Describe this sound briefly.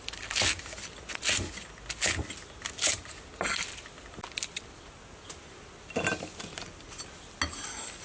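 Kitchen knife chopping aromatics such as garlic, shallots and lemongrass on a thick wooden chopping board: irregular single knocks of the blade on the wood.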